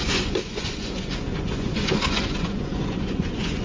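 A plastic trash bag rustling and crinkling as loose trash is gathered inside a car, with two light knocks about half a second and two seconds in.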